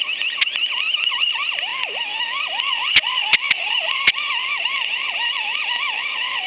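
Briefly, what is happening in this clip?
Underwater audio from a fishing-line camera.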